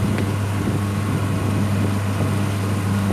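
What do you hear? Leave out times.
Engine of a traditional abra boat running at a steady, even drone while under way.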